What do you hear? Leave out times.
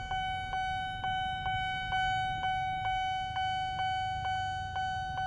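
Railway level-crossing warning bell ringing rapidly and steadily while the barrier is down, the sign that a train is approaching, over the low rumble of road traffic and motorbikes.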